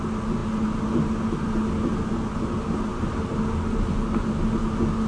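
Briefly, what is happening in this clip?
Running noise of a Kobe Port Liner rubber-tyred automated guideway train at speed: a steady rumble of tyres on the guideway with a constant low hum.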